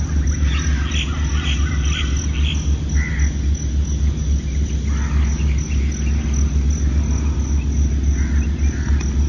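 Insects trilling steadily and birds calling, with a quick run of about five short notes a second or so in and scattered calls later, over a steady low hum.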